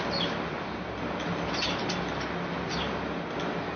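A handful of short, sharp computer mouse clicks, some in quick pairs, over a faint steady microphone hiss.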